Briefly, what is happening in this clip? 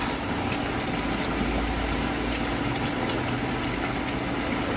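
Creamy spinach-and-chicken sauce simmering in a frying pan, a steady bubbling over a constant low hum, with a few light clicks of the spatula against the pan as it is stirred.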